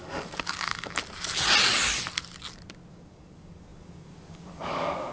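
Paper envelope being torn open and the letter inside handled, crackling and rustling, with the loudest tear about one and a half seconds in and a softer rustle near the end.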